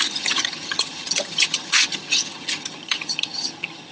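Stack of US hundred-dollar bills being flipped through and counted by hand: a quick, irregular run of crisp paper flicks and snaps, several a second.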